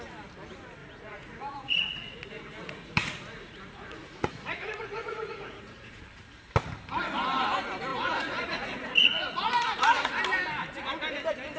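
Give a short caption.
Volleyball rallies: a number of sharp slaps of the ball being hit, spread through the stretch, amid shouting and calls from players and spectators.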